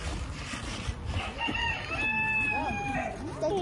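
A rooster crowing once: a single drawn-out call that starts about one and a half seconds in and lasts nearly two seconds.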